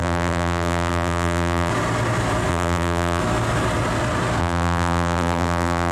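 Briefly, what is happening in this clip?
Single-engine light aircraft's propeller engine droning steadily in cruise, heard inside the cabin, with a low hum and airflow noise.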